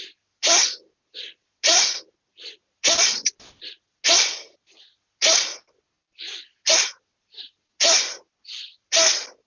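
A person doing a yogic breathing exercise: sharp, forceful exhalations, about one a second, each followed by a softer, shorter intake of breath, in an even rhythm.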